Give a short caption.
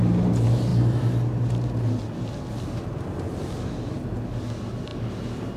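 Lorry's diesel engine heard from inside the cab while driving slowly.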